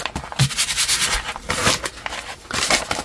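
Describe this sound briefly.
Crinkled paper sheet crackling and rustling in irregular bursts as hands press and rub it onto a paint-covered plate and peel it off.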